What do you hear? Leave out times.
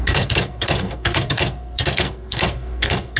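Smith Corona Sterling electric typewriter printing keystrokes.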